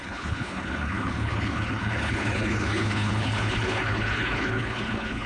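A motor vehicle passing by with its engine running: it grows louder to a peak a little past the middle, then starts to fade.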